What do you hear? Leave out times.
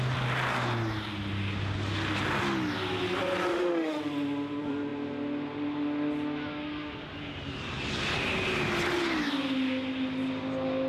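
A mixed field of GT and touring race cars passing one after another under hard acceleration, about eight or nine in turn. Each engine note steps through gear changes and drops in pitch as the car goes by.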